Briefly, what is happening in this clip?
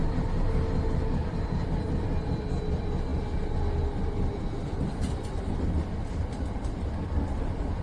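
Hankyu electric train heard from inside, just behind the driver's cab, pulling away from a station.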